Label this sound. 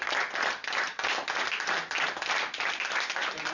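applause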